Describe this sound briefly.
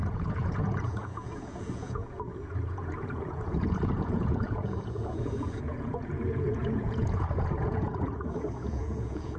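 Scuba regulator breathing heard underwater.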